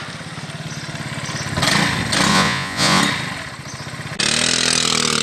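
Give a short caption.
Vespa GTS 300 single-cylinder four-stroke scooter engine starting up and idling steadily through a muffler with its catalyst cut out, made louder.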